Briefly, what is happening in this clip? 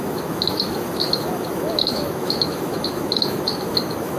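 Forest insects calling.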